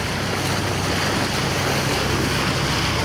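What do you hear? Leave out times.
Wind buffeting the microphone over rushing sea water.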